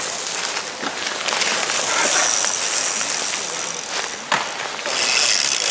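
Mountain bikes riding past on a dirt track strewn with dry leaves: tyre and leaf noise as a steady hiss, with a sharp click about four and a half seconds in, after which the hiss grows louder as another rider passes close.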